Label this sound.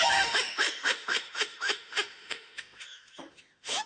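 laughter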